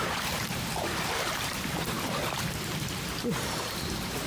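Wellington boots wading through ankle-deep floodwater, each step splashing and sloshing. A short falling squeak sounds about three and a half seconds in.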